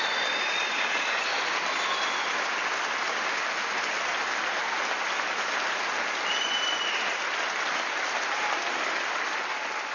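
Large audience applauding steadily in a concert hall at the end of a performance.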